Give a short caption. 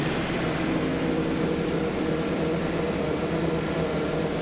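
Fendt 409 tractor's diesel engine running steadily as it pulls a sand-bedding spreader, together with the spreader throwing sand into the freestalls.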